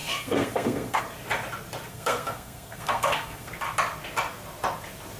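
A string of faint, irregular clicks and taps from a USB cable being handled and its plug pushed into a computer's USB port.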